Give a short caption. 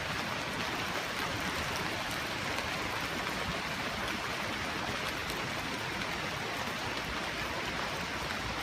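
Rain falling on a leafy forest canopy: a steady, even hiss with scattered faint drop ticks.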